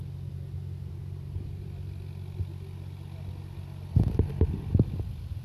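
Tractor diesel engine running steadily as it drives through a tilled field. About four seconds in, four loud thumps come in quick succession.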